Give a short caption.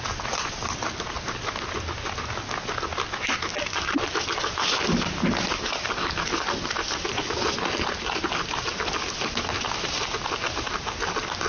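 Peruvian guinea pig eating hay.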